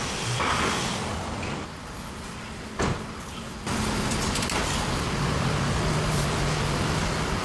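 Steady low background rumble with a faint hum, a short sharp click about two and a half seconds in, and the rumble growing louder about three and a half seconds in.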